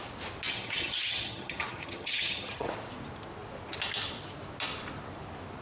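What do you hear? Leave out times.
Ratchet wrench clicking in several short bursts as it tightens the fill-and-level plug on a manual gearbox after an oil refill.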